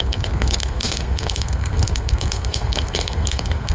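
Wood campfire crackling: irregular sharp snaps, several a second.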